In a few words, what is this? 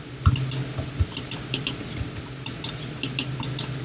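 mouse clicks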